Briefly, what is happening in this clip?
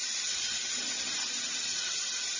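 Twin-spout bag-filling packing machine running with a steady, loud hiss.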